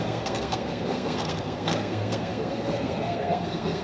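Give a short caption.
Outdoor crowd murmur over a steady low rumble, with scattered short clicks and knocks.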